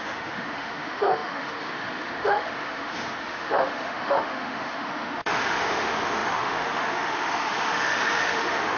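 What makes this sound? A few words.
dog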